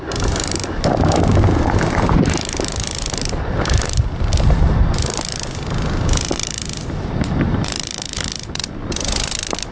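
Grasshopper-type insects making a dry rattling snap noise, in repeated bursts of up to about a second with short gaps between.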